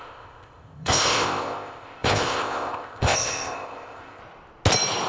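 Four pistol shots, about a second apart with a longer pause before the last, each followed by the ringing of a struck AR500 steel target.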